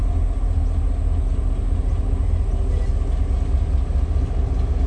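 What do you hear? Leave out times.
Diesel-electric freight locomotives hauling a cattle train approach slowly and run up past the platform, giving a steady low engine rumble with a droning hum.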